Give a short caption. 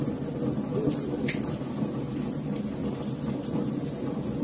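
Wood fire burning: a steady low rush of flames with many sharp crackles and pops from the logs.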